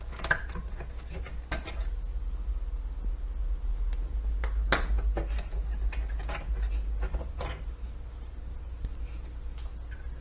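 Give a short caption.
Scattered sharp plastic clicks and small knocks of SIMM memory modules being unlatched and pulled from their sockets on a motherboard, over a low steady hum.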